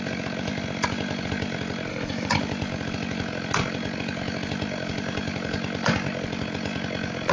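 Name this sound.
chainsaw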